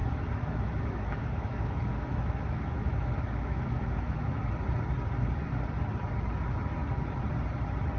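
Steady low background rumble with a faint hum, unchanging throughout and with no distinct clicks or events.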